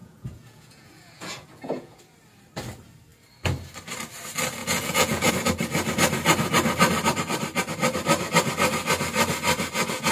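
Mitsubishi 4D31 four-cylinder diesel engine starting about three and a half seconds in and running with a rapid, even, rasping clatter, on a test run after installation. A few short knocks come before it.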